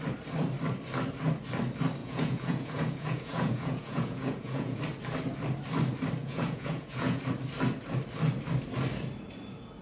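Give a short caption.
Hand-milking a water buffalo: rhythmic squirts of milk hissing into a steel bucket as the teats are stripped, one stroke after another at an even pace.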